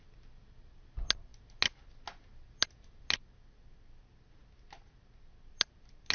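Computer mouse button clicking: about eight short, sharp single clicks at uneven intervals, several in quick succession in the first half and a few more later.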